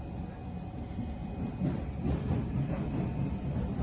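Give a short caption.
Inside a moving SMRT Kawasaki C151 metro train: steady running rumble of wheels on the track with a few steady hum tones.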